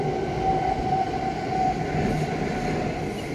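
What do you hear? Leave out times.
A train running past on the station approach tracks.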